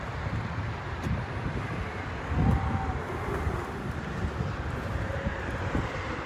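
Wind buffeting the microphone, a fluctuating low rumble over a steady outdoor background hiss.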